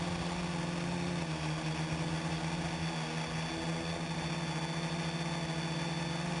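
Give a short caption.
Quadcopter's electric motors and propellers heard from its onboard camera, a steady buzzing hum whose pitch drops and rises a few times as the throttle changes.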